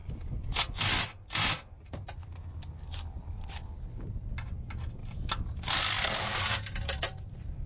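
Hand tools scraping and rubbing on a metal electrical junction box as its mounting screws are taken out. There are short scrapes about a second in and a longer one around six seconds in, with a few light taps, over a steady low rumble.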